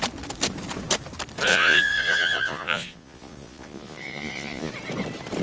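Horses' hooves clattering for about two seconds, then a horse neighs, the loudest sound, for about a second. A fainter whinny follows about four seconds in.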